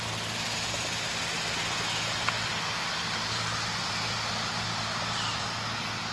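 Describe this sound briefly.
Steady low hum under an even hiss, unchanging throughout.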